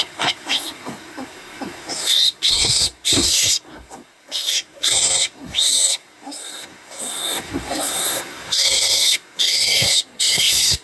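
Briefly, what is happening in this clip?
Newborn piglet squealing, being held by the body for an injection.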